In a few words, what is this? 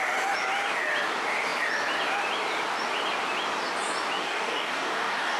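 cock-of-the-rock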